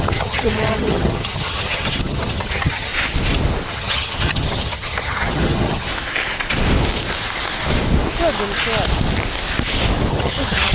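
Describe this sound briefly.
Footsteps crunching through deep, soft snow, with wind buffeting the microphone in irregular low rumbles.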